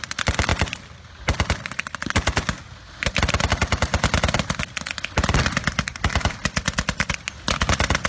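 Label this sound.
machine gun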